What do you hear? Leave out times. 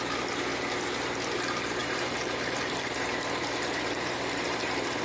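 Steady, faint trickle of running water in a home aquarium, with a low steady hum underneath.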